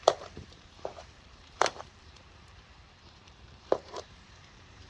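A ladle knocking against the cooking pot while noodles are stirred: about five sharp clacks, spaced unevenly over a few seconds.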